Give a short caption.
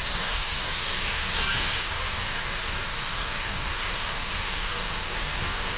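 Tap water running steadily, filling a bath.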